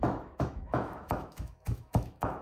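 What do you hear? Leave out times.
A meat cleaver chopping raw liver on a wooden cutting board.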